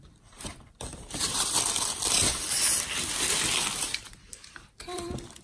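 Tissue paper crinkling and rustling as it is pulled back from a boxed item inside a paper shopping bag. It starts about a second in, is loudest in the middle and dies away after a few seconds.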